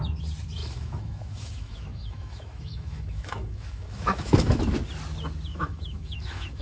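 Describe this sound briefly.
Pekin ducklings peeping.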